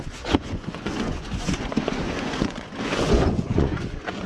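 Cardboard box and the things in it rustling, scraping and knocking as it is handled and lifted, a crackle of many small clicks and knocks.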